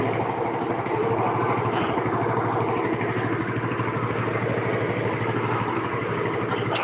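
An engine idling steadily in the background, a low even hum. A short louder noise comes about seven seconds in.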